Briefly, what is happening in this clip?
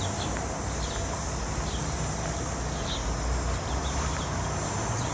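A steady, high-pitched insect chorus buzzing without a break, with short scattered chirps over it and a low rumble underneath.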